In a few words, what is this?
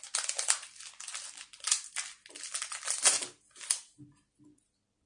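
booster pack wrapper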